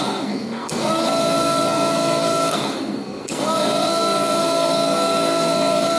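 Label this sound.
electric motor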